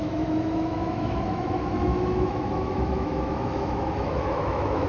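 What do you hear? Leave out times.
MTR M-Train electric multiple unit pulling away and accelerating, heard inside the car.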